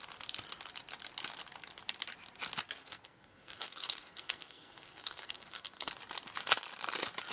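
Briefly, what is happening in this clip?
Clear cellophane packaging crinkling and crackling in the hands in quick, irregular bursts as a sheet of adhesive pearls is worked out of its plastic sleeve.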